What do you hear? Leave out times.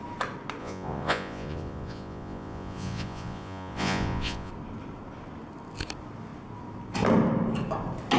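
Old Zremb passenger lift arriving at a landing: a steady high hum with scattered clicks while the car travels.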